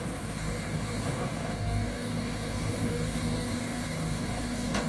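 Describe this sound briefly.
Sumitomo hydraulic excavator's diesel engine running steadily while the machine swings and works its boom and bucket.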